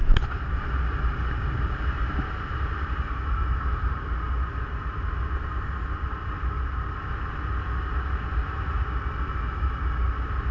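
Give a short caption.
Wind rushing over the microphone of a paraglider's camera in flight.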